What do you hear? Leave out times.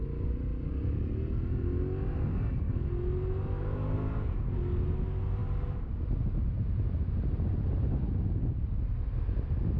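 Motorcycle engine pulling through the gears, its pitch climbing with each gear and dropping at each change, several times over. Under it runs a steady low rumble of wind and road noise.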